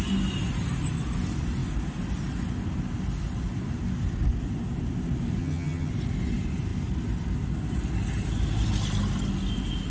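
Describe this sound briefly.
Heavy road traffic: a steady, deep rumble of engines and tyres, with short horn toots several times.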